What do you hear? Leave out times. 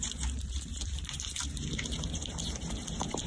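Red squirrel nibbling and chewing something held in its front paws: faint, quick clicks of its teeth.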